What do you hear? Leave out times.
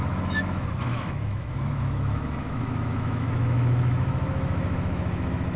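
Diesel engine of a log truck running steadily under way, heard from inside the cab.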